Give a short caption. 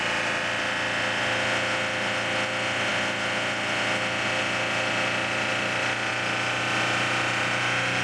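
Onboard sound of the Audi R18 e-tron quattro's V6 diesel engine running at racing speed on a wet track, its note changing only slowly under a steady rush of wind and tyre noise.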